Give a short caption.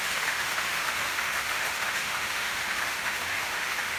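Large crowd applauding: a few scattered claps.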